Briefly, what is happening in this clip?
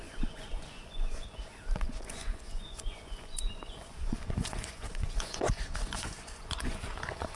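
Footsteps walking along a grass path, an irregular run of soft crunches and rustles.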